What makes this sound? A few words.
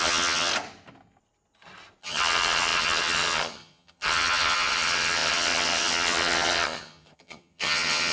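impact wrench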